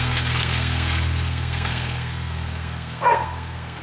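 A low, steady droning tone fades slowly away under a faint crackling hiss. A single short pitched call, the loudest sound, comes about three seconds in.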